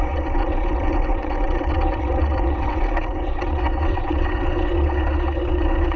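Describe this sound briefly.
Riding noise from a camera mounted on a moving bicycle's frame: constant low wind rumble on the microphone with a steady droning hum from the tyres and drivetrain on asphalt.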